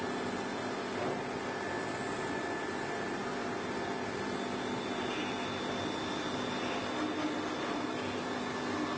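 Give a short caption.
A 1000 mm automatic knife grinding machine running steadily: an even motor hum with a few held tones over a continuous rushing noise.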